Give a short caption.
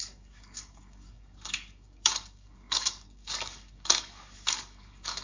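Hand pepper mill grinding pepper.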